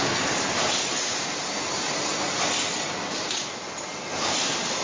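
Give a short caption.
Steady, loud machine noise in a wire-mesh welding shop, the multi-spot mesh welding machine and the steel wires being loaded into its jig, with frequent short metallic clicks and clatter throughout.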